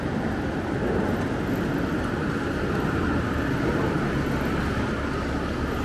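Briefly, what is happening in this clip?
City street traffic: a steady wash of passing vehicles.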